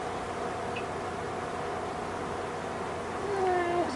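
A steady low hum with a few faint constant tones, like electrical or fan noise in a small room. Near the end comes a brief, soft, voice-like tone that dips slightly in pitch.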